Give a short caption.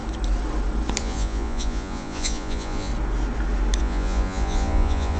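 Knitting needles clicking and tapping against each other at an uneven pace while knit stitches are worked, over a low steady hum.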